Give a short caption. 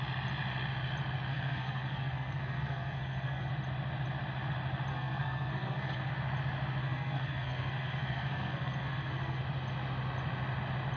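Combine harvester working a rice field: its diesel engine gives a steady low drone that holds at one level throughout.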